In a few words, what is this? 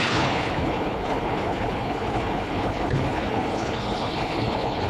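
gunshot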